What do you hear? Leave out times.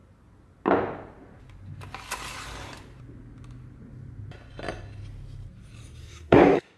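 Hand file rasping across a steel axe head in quick strokes.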